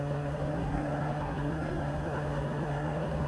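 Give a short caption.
Suzuki GSX-R 750 inline-four engine running at an almost constant pitch while cruising, heard from the bike under wind and road noise, with one brief waver in pitch late on.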